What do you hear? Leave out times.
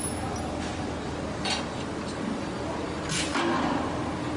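Pneumatic spot welding machine working.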